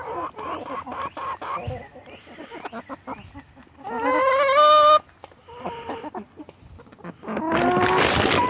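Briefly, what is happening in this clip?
A flock of backyard hens clucking and calling in short rising-and-falling notes while pecking sunflower seeds from an open hand, with quick sharp taps of beaks.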